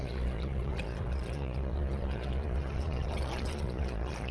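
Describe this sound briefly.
Outdoor lakeside ambience.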